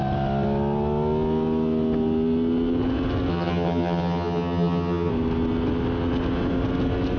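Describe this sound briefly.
Sport motorcycle engine at racing speed, heard onboard under heavy wind rush.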